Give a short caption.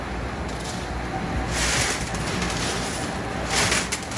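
Small steel screws clattering and jingling against each other and a metal tray as they are scooped and swept into a basket by a gloved hand.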